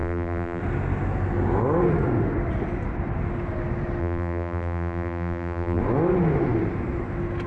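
A motor vehicle engine revving up and dropping back twice, about four seconds apart, over a steady mechanical hum.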